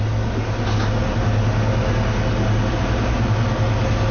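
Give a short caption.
Glass-bottom boat's engine running steadily at low speed, a loud, even low hum heard from inside the hull.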